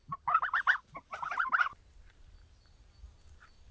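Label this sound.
goose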